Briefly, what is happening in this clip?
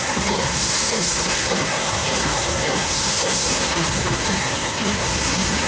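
BR Ivatt class 2MT 2-6-2 tank locomotive pulling a train away: steam hissing in bursts over a run of regular exhaust beats that quicken, while the coaches roll past.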